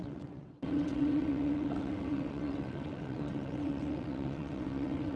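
Boeing 777-200's twin turbofan engines running at taxi power as the airliner rolls along the taxiway: a steady jet drone with a constant mid-pitched hum. Less than half a second in, the sound dips and then cuts back in abruptly, louder.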